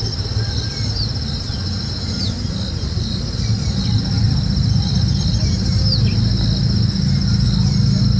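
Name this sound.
insects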